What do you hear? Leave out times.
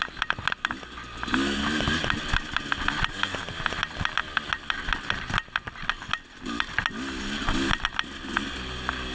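Dirt bike engine revving up and down over and over as the throttle is worked, with many sharp knocks and clatters from riding over rough ground.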